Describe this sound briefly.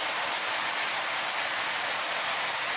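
Leisuwash S90 touchless car wash machine spraying high-pressure water over a car: a steady, loud hiss of the jets.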